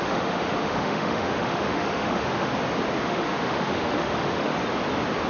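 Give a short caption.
Flowing river water rushing steadily, an even noise with no breaks.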